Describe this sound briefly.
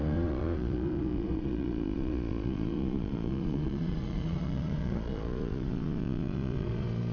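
Yamaha R1 inline-four sport bike engine running under way, its note rising and falling as the throttle opens and closes through the bends, with several sudden steps in pitch from gear changes.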